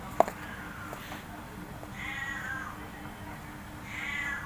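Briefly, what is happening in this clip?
Kitten meowing: short, high-pitched mews.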